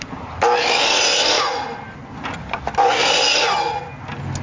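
DeWalt miter saw cutting through a scrap wood board twice, each cut a loud hissing whine of about a second that trails off as the blade finishes.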